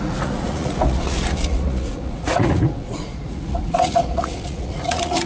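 Metal clicks and clinks of a 3/8-inch drive ratchet on an oxygen sensor socket, worked counterclockwise to loosen the upstream (bank 1 sensor 1) O2 sensor from the exhaust manifold. A sharper knock comes about two and a half seconds in, and a run of small clicks comes near the end.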